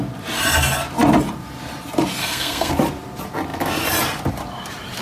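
Handling noise: a series of short rubbing and scraping swishes as a metal power amplifier is turned around on a carpet.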